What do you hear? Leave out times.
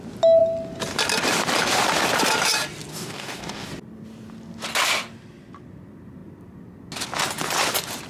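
Metal clatter and scraping from a Picogrill-style stainless steel fire pit being assembled by hand: the thin stainless fire bed flexing and rattling, and the steel rod frame clinking against it. The clatter comes in several bursts with short pauses between.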